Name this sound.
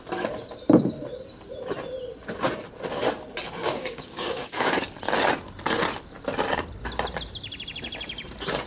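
birds, door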